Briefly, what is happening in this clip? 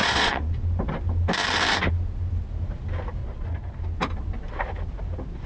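MIG welder tack-welding a steel scuttle panel.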